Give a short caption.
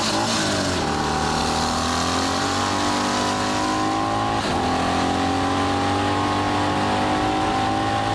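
Racing motorcycle engine heard from on board at full speed: it climbs in pitch with several gear changes.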